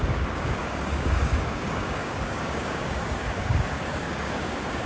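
Floodwater rushing through the concrete channel of the swollen Los Angeles River, with runoff pouring down the sloped concrete bank: a steady rushing of water. Wind buffets the microphone with brief low thumps about a second in and again near four seconds.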